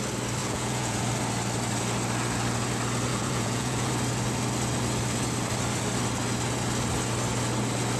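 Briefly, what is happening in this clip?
Ford 3000 tractor engine running steadily under way on a road, with an even, unchanging hum.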